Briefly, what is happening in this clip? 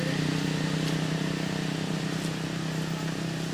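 A motor vehicle's engine running at a steady pitch, slowly fading.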